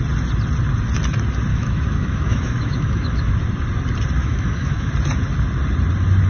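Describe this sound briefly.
Steady low background rumble with a faint hiss, and a few faint soft ticks.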